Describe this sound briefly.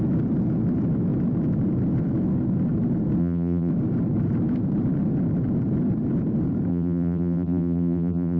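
Steady low rumble inside the cabin of a Boeing 777-300ER taxiing, its GE90 engines at low taxi thrust under a constant rush of air. There is no spool-up: the noise holds level throughout.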